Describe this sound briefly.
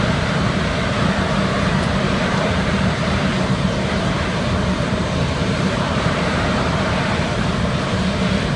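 Rice husk powder biomass burner firing: its blower and flame make a steady rushing noise over a low hum.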